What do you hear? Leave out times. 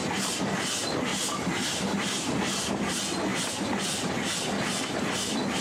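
Narrow-gauge train in motion, hauled by a TU2 diesel locomotive: the locomotive's engine running under the steady noise of the moving train, with a fast, even clatter of wheels over the rail joints.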